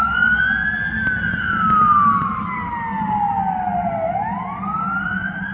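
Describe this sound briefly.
Scania G440 fire engine on an emergency run.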